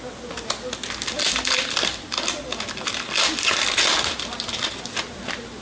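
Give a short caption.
Foil trading-card pack wrappers crinkling and tearing as they are handled and ripped open by hand, in bursts.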